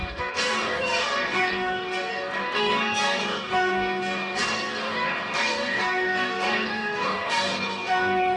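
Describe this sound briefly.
Change ringing on a ring of six church bells, back three by Mears and Stainbank and front three by John Rudhall, tenor 13 cwt in F#, heard from outside the tower: an unbroken, even stream of bell strokes.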